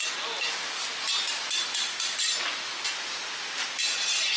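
Metal spatula knocking and scraping against a round pan in which a thick scallion pancake is frying, several sharp strikes over a steady sizzle.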